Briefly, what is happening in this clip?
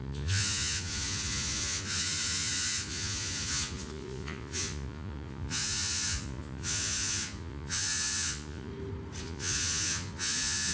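Small electric RC servos whining as they drive a model aircraft's landing-gear struts.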